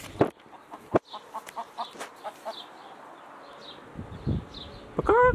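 A chicken clucking softly in short repeated notes, then giving a louder, drawn-out call near the end.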